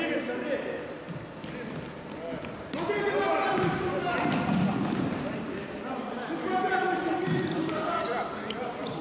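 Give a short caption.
A futsal ball being kicked and bouncing on a hardwood sports-hall floor, with a few sharp knocks, over players' voices calling out on court.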